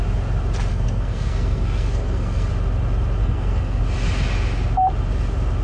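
A single short beep from the Vauxhall IntelliLink infotainment unit as its buttons are pressed, about five seconds in, over a low steady hum in the car's cabin, with a few faint clicks.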